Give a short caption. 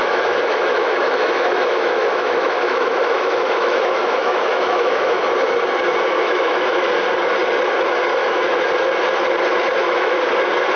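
Softel domestic stone-type flour mill (atta chakki) running loud and steady, its motor and grinding stones milling wheat into flour.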